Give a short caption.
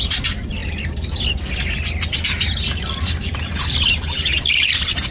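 Budgerigar chicks chirping and squawking.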